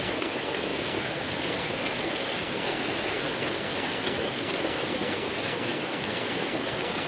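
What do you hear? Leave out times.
A massive waterfall: a steady, unbroken rush of falling water with no swells or pauses.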